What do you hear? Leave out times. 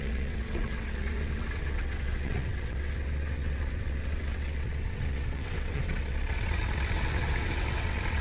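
Komatsu PC45 mini excavator's diesel engine idling steadily, with a few light knocks along the way.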